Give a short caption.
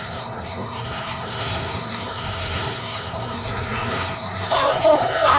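Steady high-pitched insect drone.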